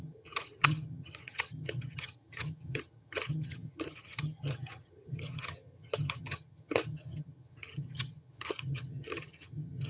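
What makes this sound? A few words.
chewing clay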